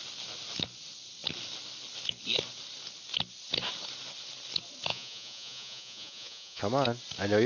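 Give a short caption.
Paranormal Systems MiniBox Plus ghost box sweeping the AM band: steady static hiss chopped by rapid, irregular clicks as it jumps between stations.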